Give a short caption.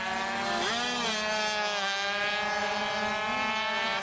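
Several small classic racing motorcycle engines revving hard as the bikes pass and pull away, each engine note climbing in pitch and dropping back at every gear change, over and over, with a steady lower drone underneath.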